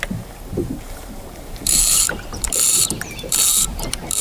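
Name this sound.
ratchet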